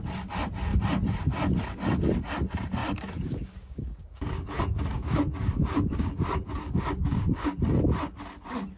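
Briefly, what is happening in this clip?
Bow saw cutting through a dead tree branch in quick, even back-and-forth strokes.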